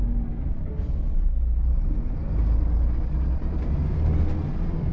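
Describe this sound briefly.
Interior sound of a Volvo B7RLE bus, its rear-mounted six-cylinder diesel engine giving a deep steady drone while the bus drives.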